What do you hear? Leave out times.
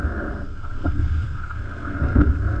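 Single racing scull under oar.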